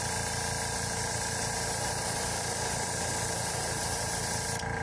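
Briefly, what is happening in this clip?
Gravity-feed airbrush spraying paint: a steady hiss of air with a low hum beneath it, in three passes.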